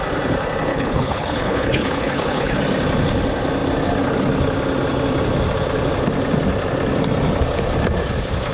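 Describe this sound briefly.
Case IH Puma 165 tractor's diesel engine idling steadily, with a few sharp clicks and knocks as a plastic storage box on the cab step is closed and the cab door is opened.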